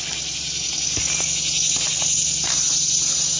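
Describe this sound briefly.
Steady high-pitched insect drone.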